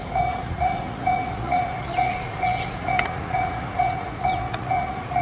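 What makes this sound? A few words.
level crossing bell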